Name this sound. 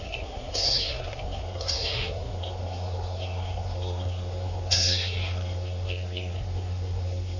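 bird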